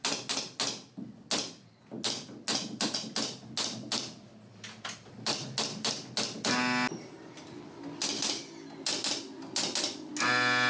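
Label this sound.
clicking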